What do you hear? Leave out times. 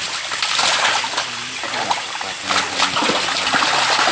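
Irregular splashing and sloshing in shallow muddy pond water as catfish are caught by hand and dropped into a plastic crate, over a steady trickle of running water.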